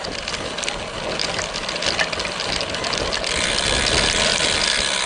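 Mountain bike riding over a dirt and leaf-covered trail: steady tyre and trail noise with the rattle and frequent clicks of the bike's chain and drivetrain.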